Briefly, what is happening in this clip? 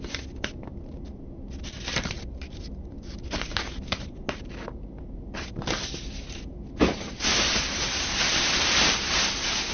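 Plastic bag and bubble-wrap packaging crinkling and rustling as it is handled, with scattered clicks and knocks.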